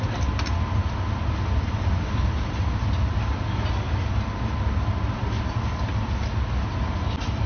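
Steady low machine rumble of a working kitchen, with a faint steady high tone and a few light clicks.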